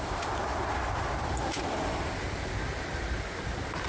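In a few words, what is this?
river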